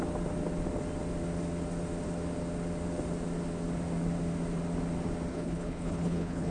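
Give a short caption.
Motor of a canoe running steadily as it travels upriver, a constant hum with a rush of water and wind.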